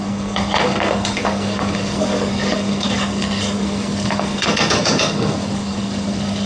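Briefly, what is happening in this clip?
Metal utensil stirring and clinking against a stainless steel frying pan of spinach, green beans and cream sauce.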